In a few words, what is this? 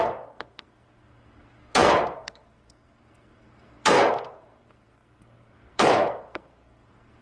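pistol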